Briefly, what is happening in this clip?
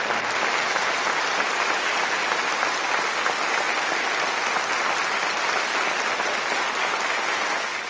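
Concert audience applauding.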